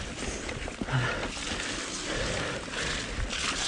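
Mountain bike rolling fast down a dirt forest singletrack: a steady rough rush of tyre and trail noise with low rumble, small knocks and rattles from the bike over the bumps, and wind on the microphone.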